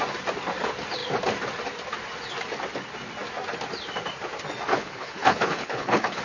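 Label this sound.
rain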